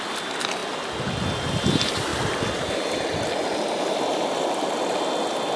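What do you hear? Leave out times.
Steady rush of flowing river water.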